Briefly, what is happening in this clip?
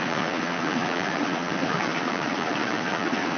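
Heavy downpour: a steady hiss of rain pouring down.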